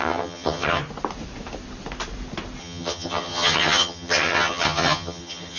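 China crockery and cutlery clinking and clattering as a table is laid: a few scattered knocks, with the brightest, ringing clink about three and a half seconds in.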